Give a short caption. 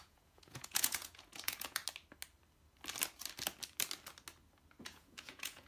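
Clear plastic bags around model-kit runners crinkling as hands handle them, in irregular bursts with short pauses between.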